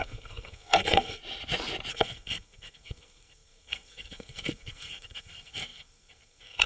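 Handling noise on a rifle-mounted thermal scope as it is swung about: two sharp clicks about half a second in, scattered rustling and light clicks, and one more sharp click near the end.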